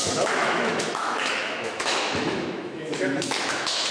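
Sharp hand claps and slaps from a group of people doing hand gestures, scattered irregularly, over many voices talking in a large room.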